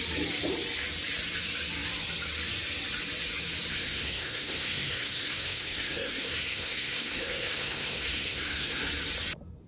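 Running water, a steady hiss, in a small tiled bathroom; it cuts off abruptly about nine and a half seconds in, leaving quiet room tone.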